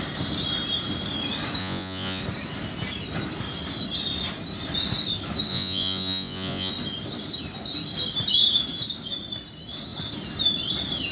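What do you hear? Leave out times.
Covered goods wagons of a freight train rolling past, their wheels clicking over the rail joints.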